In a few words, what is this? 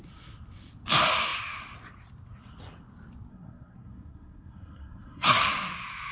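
exhalation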